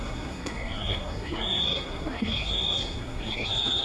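A songbird singing: a run of clear whistled notes that glide up and down in several short phrases.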